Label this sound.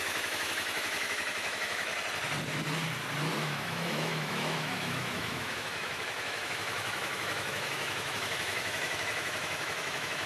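motorcycle engine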